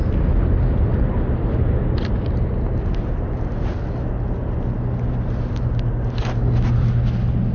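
A distant engine's steady low hum that grows louder toward the end, over a constant outdoor noise of traffic and wind, with a few short faint clicks.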